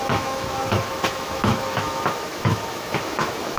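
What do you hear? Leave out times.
A football being kicked in repeated keep-ups.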